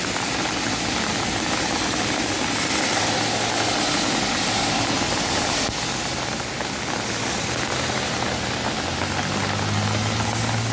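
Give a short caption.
Traffic on a wet street: vehicle engines passing over a steady background noise.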